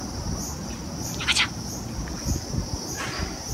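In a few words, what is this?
insect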